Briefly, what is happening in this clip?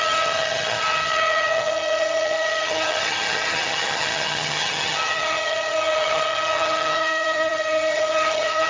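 CNC router's high-speed spindle running with a steady high whine over a constant hiss.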